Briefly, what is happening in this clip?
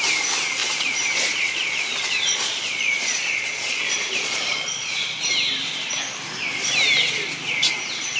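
Forest background: a dense, continuous chorus of quick chirps, each falling in pitch, with a faint high tone coming and going.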